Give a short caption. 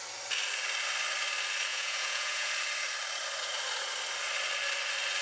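A bandsaw blade cutting through a steel hammer head, heard in several cut-together stretches.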